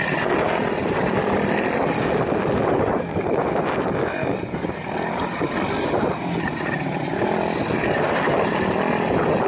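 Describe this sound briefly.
Speedway motorcycle's single-cylinder engine running and revving as it is ridden round the track.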